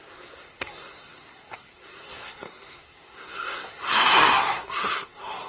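A person breathing hard while climbing a steep rocky trail, with a loud blown exhale about three and a half seconds in and shorter puffs after it. Footsteps click on rock about once a second.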